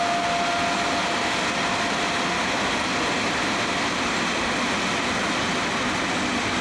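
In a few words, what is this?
freight train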